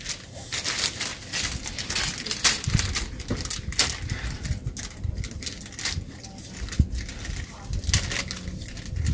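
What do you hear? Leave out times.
Plastic wrapping of a catheter kit crinkling and tearing as it is opened by hand.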